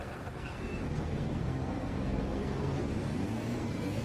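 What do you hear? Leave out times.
Off-road 4x4 truck's engine running hard under heavy load as it ploughs through deep water, its note wavering up and down.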